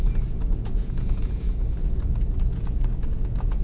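Typing on a computer keyboard: a quick, uneven run of keystrokes as a short phrase is typed.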